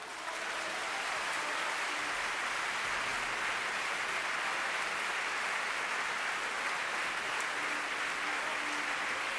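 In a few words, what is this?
audience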